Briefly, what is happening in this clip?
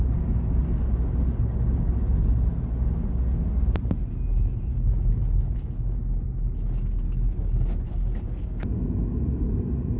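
Steady low road-and-engine rumble heard from inside a moving vehicle.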